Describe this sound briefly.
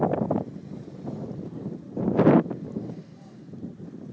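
Wind buffeting the microphone in gusts.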